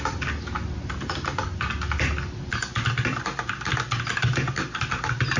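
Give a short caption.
Typing on a Royal Kludge RK61 60% mechanical keyboard.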